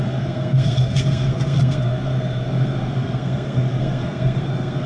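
Steady flight-deck noise of a Boeing 737-800 in flight: a low hum with airflow and equipment noise. A short run of faint clicks comes about one to two seconds in.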